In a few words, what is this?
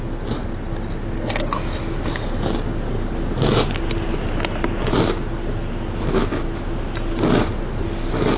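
cereal crunching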